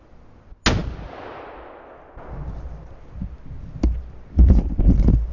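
A single rifle shot from a Savage .270 about half a second in, its report echoing and fading away over about a second and a half. Later come a sharp click and heavy low thumps and rustling.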